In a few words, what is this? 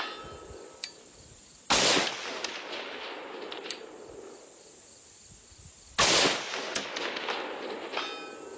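rifle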